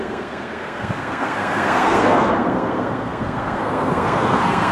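Road traffic passing close by: one vehicle goes past with a rush that swells and fades about two seconds in, and another builds up near the end.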